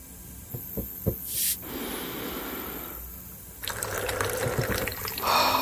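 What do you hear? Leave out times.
Single-serve pod coffee maker brewing into a mug.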